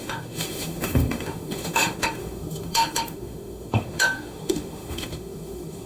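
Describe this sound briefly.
Kitchen cookware and metal utensils being handled: scattered clinks and knocks, several with a short metallic ring.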